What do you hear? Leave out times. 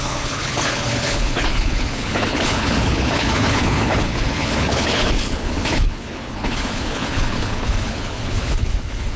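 A Union Pacific double-stack container train passing at track speed.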